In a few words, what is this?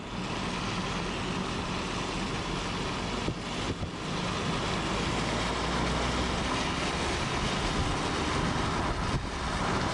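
car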